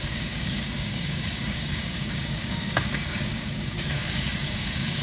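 Cajun-seasoned chicken tenders sizzling steadily in hot oil in a cast iron skillet while a spatula works the pieces. There is one light knock a little past halfway, and the sizzle gets louder near the end.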